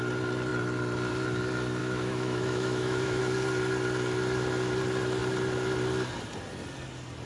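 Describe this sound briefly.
ATV engine running under throttle.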